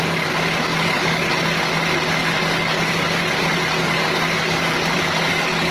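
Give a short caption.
Heavy army truck diesel engines idling steadily, with three short hisses of air.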